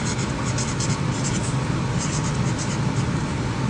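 Felt-tip marker writing on poster board: short, irregular scratchy strokes as letters are drawn, over a low steady background hum.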